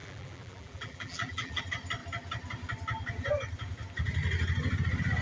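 An engine running nearby with a steady low pulsing hum that gets louder about four seconds in, with a run of rapid light ticking in the first half.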